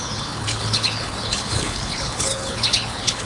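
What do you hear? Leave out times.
Eurasian siskins calling at a bird feeder.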